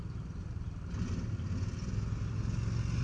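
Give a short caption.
John Deere Gator utility vehicle's engine running steadily as it drives off a flatbed trailer.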